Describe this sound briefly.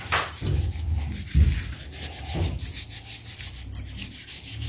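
Hands rubbing and scratching over a sheet of drawing paper on a clipboard, in many short strokes, with soft low thumps from the paper and board being handled.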